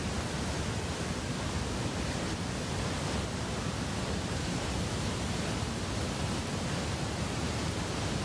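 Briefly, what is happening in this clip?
Niagara Falls pouring onto the rocks below: a steady, unbroken rush of falling water heard close to the plunge.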